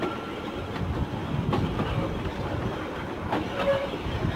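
Metre-gauge Nilgiri Mountain Railway train running slowly on the line, heard from the front window of its coach: a steady low rumble with single sharp clacks of the wheels over rail joints, two of them a couple of seconds apart.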